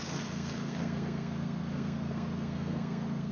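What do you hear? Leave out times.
A small sailing boat's outboard motor running steadily under way, its hum shifting slightly in pitch a couple of times.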